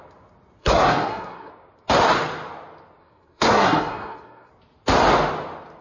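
Semi-automatic pistol fired shot by shot, four shots about a second and a half apart. Each crack rings on for about a second off the walls of an indoor range.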